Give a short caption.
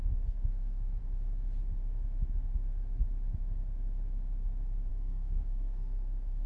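Steady low hum of the Jaguar F-Pace's 3.0-litre V6 diesel idling, heard inside the cabin.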